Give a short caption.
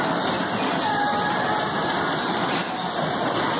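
Steady mechanical din of electric bumper cars running, their motors humming and wheels rolling across the ride floor.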